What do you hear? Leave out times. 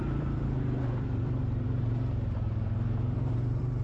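ATV engine running steadily under way on a rough dirt track.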